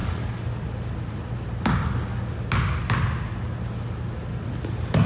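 Basketball bouncing on a gym floor: about six sharp thumps at uneven intervals, with a short high squeak near the end.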